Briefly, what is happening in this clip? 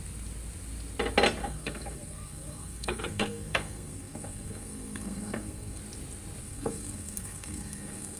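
Carrots and potatoes frying in oil in a pan, with a steady sizzle.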